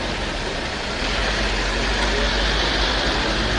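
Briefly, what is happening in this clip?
A convoy of police vehicles, Isuzu D-Max pickups and SUVs, driving slowly past.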